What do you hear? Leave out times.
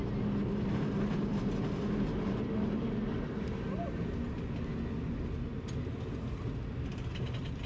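San Francisco cable car running uphill, the steady rumble and hum of the car on its rails and moving cable.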